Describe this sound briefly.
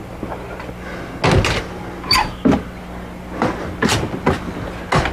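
A door opening and footsteps on a hard floor.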